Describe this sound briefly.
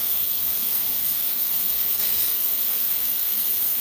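A steady, high-pitched hiss with no change in level, with a few faint ticks.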